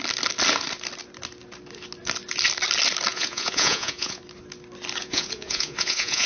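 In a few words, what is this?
foil wrapper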